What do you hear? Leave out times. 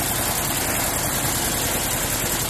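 A large shop air compressor running steadily, a loud, even mechanical drone with a low hum underneath.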